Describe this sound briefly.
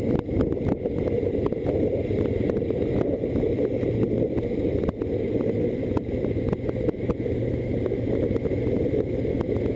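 ATV engine running steadily at cruising speed, heard on board, with short knocks and rattles from the machine bouncing over a rough dirt road.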